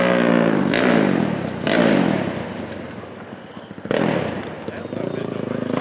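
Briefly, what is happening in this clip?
Honda TRX450R's single-cylinder four-stroke engine through a DASA Racing exhaust, revving hard with rising and falling pitch as the quad pulls away.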